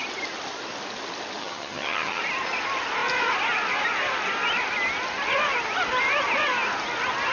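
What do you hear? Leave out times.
Shallow rocky stream running and gurgling over stones, with bubbly splashing.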